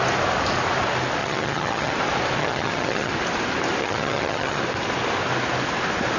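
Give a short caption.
Heavy rain falling steadily, a constant even hiss of rain on the terrace and roofs.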